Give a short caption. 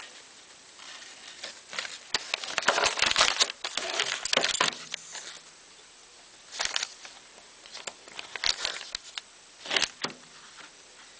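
Paper rustling and crinkling with handling noise as a brass MIG torch connector is moved about on a printed sheet, in irregular bursts.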